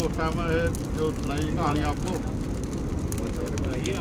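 Indistinct voices of a group of men talking, clearest in the first two seconds, over a steady low rumble.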